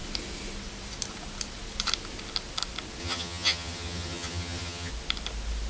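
Scattered small, light metal clicks and ticks as small acorn locking nuts are handled and threaded by hand onto the bolts of a hand air deflector's mounting bracket. A low rumble comes in about four seconds in.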